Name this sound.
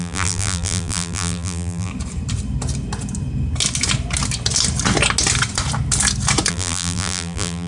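slime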